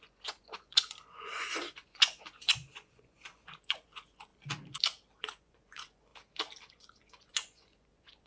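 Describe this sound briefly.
Close-miked eating.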